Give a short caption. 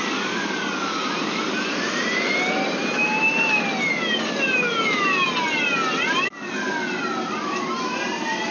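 Fire-engine sirens wailing as a convoy of fire trucks drives past, each siren rising and falling in pitch. Over the later part more sirens overlap, some sweeping faster, over the running truck engines and road noise.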